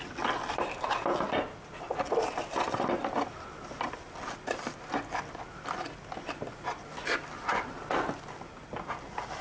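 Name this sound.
vacuum parts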